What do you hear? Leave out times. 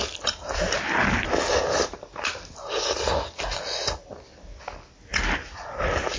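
Close-miked chewing and mouth sounds of a person eating basmati rice and curry by hand: irregular sharp clicks and wet chewing noises.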